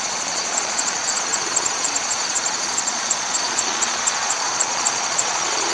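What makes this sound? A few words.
insect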